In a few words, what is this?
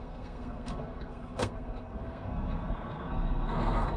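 truck engine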